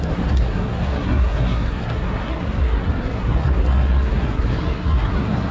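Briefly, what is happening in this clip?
City street ambience at a wide intersection: a steady low rumble of traffic with a hiss of general city noise, and no single event standing out.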